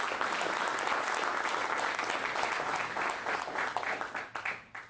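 Audience applauding to welcome a speaker. The clapping is loud and dense, thins to a few scattered claps about four seconds in, and stops shortly after.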